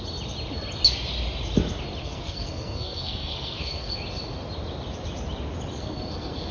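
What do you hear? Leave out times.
Woodland birds singing and calling over and over.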